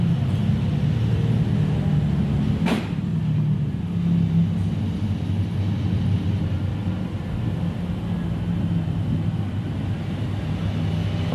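Tyre being mounted onto an alloy wheel on a tyre-changing machine, over a steady low mechanical hum. A sharp snap comes about two and a half seconds in, and two more come near the end.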